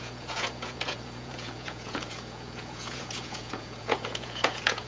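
Cardboard rustling and light plastic clicks and knocks, irregular and close, as a black plastic algae scrubber unit with its coiled power cord is lifted out of a cardboard box.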